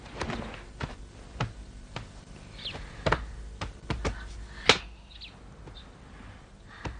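Footsteps on a hard floor: a string of short knocks about every half second, with one sharper, louder knock about four and a half seconds in.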